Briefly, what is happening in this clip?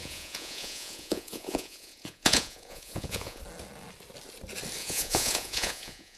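A large cardboard shipping box being slit open with a folding knife and handled, with scattered sharp taps, scrapes and tearing of cardboard and tape. In the later part, a plastic garment bag crinkles as it is pulled out of the box.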